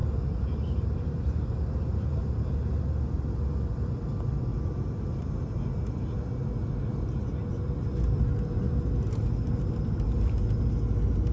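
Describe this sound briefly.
Steady low rumble of engines and airflow inside an Airbus A220-300's passenger cabin.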